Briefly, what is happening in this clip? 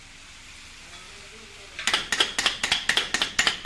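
Steel tumblers beating and chopping kothu parotta on a hot iron griddle.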